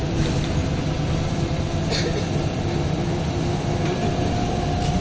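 Scania L94UB bus under way, heard from inside the cabin: a steady low diesel engine rumble with the whine of its ZF automatic gearbox as a thin steady tone that rises slightly in pitch about three and a half seconds in.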